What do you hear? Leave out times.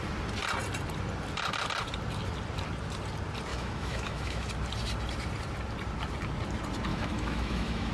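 San'in Shiba dog chewing and tearing at a chunk of wild boar meat in a steel bowl.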